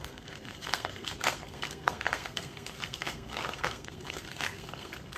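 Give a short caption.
Packaging crinkling and crackling in irregular bursts as it is handled and opened.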